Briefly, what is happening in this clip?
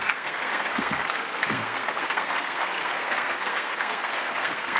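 Audience applauding steadily throughout.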